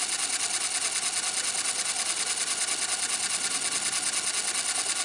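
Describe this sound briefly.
Model Allchin crane engine running steadily as it winds out its hook line, a constant even whine.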